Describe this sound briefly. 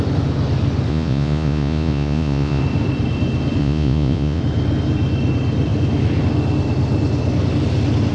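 Loud, steady low drone from rail machinery, unchanging throughout, with a few faint, brief high tones over it.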